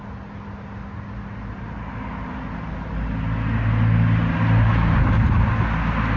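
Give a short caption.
A car passing by.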